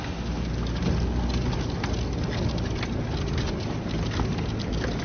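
Low engine and road rumble inside a moving Toyota SUV's cabin, with scattered light clicks and rattles.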